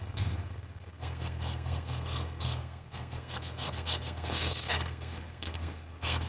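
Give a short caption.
Marker pen scratching back and forth on paper in quick, dense colouring strokes, broken by a few short pauses.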